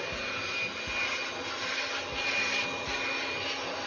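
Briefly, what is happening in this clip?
Handheld air blower running steadily with a rushing hiss and a high whine, blowing water off a freshly washed engine bay.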